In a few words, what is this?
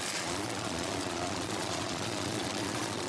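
demolition derby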